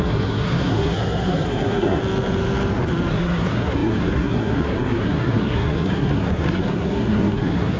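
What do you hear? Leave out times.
Onboard sound of a historic single-seater racing car at race speed: continuous engine noise mixed with wind buffeting on the microphone, the engine note rising and falling with throttle and gears.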